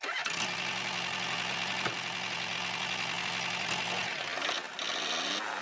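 Engine running steadily, starting abruptly a moment in and rising in pitch a little after five seconds.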